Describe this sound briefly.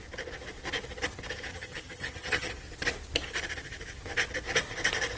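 Fine steel nib of a Tianzi Urushi and Raden fountain pen writing fast on paper: faint, irregular scratching of short pen strokes. The nib writes without skipping.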